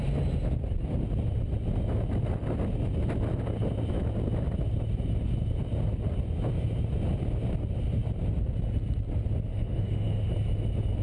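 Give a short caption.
Yamaha FJ1200's air-cooled inline-four engine running steadily while riding, picked up through the fuel tank the camera is suction-mounted on, with wind rush.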